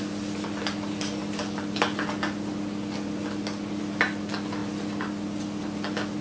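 Light, irregular clicks and taps from plastic Easter eggs and wreath materials being handled, over a steady low hum.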